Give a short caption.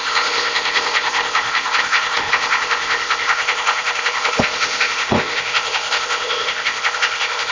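Steady hiss with a fast fine ripple from the Technics RS-TR210 cassette deck setup, and four sharp clicks as the deck is handled and its front-panel buttons pressed.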